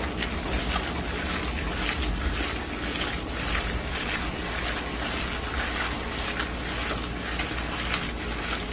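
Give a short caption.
Raw minced beef being kneaded with melted spiced butter (kibe) in a warm dish for kitfo, giving soft, irregular wet squishing.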